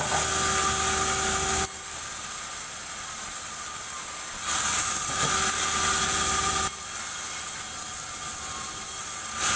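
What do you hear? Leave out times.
Sawmill band saw ripping durian wood: about five loud passes of cutting noise as slabs are pushed through the blade, with the saw running steadily and more quietly between cuts.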